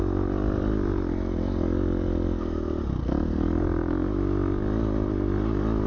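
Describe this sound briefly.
KTM 350 EXC-F dirt bike's single-cylinder four-stroke engine running hard under load on a steep hill climb, its revs dipping and picking up again several times.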